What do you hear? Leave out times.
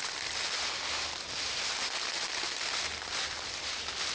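Dried grass clippings rustling as they are tossed onto a compost pile in scattered handfuls.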